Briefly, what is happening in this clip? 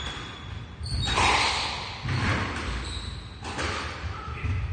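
Squash rally.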